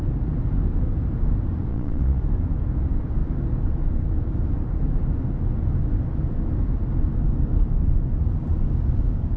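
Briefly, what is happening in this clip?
Car driving along the road: a steady low rumble of engine and tyre noise that swells and eases slightly.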